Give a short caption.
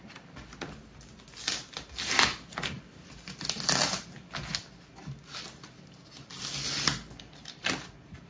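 Cardboard packing and paper handled by hand: irregular rustling, sliding and scraping of cardboard.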